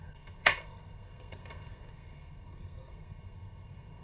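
Commodore 64 keyboard keys being pressed: one sharp key click about two-thirds of a second in, a few faint ticks, and another click near the end, over a low steady hum.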